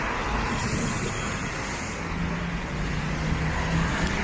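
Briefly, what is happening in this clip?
City street traffic: cars and other motor vehicles running and passing.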